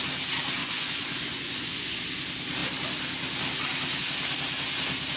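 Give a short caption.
Common-rail diesel injector test bench running a Delphi 33800-4A710 injector, freshly fitted with a new valve and cleaned: a loud, steady hiss of high-pressure fuel spray over the low hum of the bench's drive and high-pressure pump.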